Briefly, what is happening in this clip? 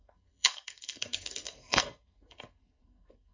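Seal strips being torn off a new iPhone 12 Pro Max box.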